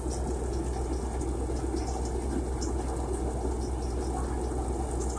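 Govind paddy thresher running steadily, driven by an Eicher 380 tractor: an even low engine throb under the rushing noise of the drum threshing paddy.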